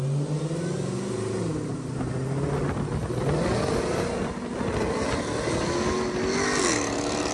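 Dodge Challenger Hellcat's supercharged V8 on a straight-piped MBRP race exhaust, accelerating hard: the exhaust note climbs in pitch, drops at an upshift about one and a half seconds in and again about six and a half seconds in, then fades as the car pulls away.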